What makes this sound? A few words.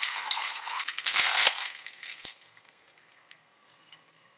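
cooking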